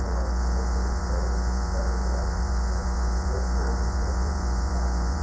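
Steady electrical mains hum: a low, unchanging drone.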